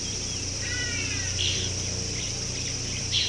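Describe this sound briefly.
Outdoor bush ambience.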